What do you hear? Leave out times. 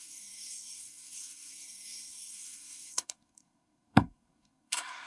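Plastic clicks and taps from a roll-on deodorant bottle and its twist cap being handled.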